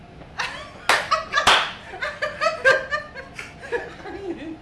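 People talking and laughing, with two sharp slaps a little after a second in, the loudest sounds here.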